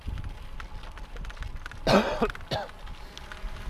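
Low rumble of wind and riding noise on a cyclist's own microphone as he rides a dirt path, with a short breathy vocal noise from the rider about two seconds in.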